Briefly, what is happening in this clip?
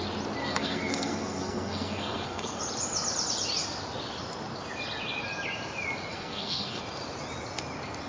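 Several birds singing and calling, with a couple of fast high trills, over a steady outdoor hiss.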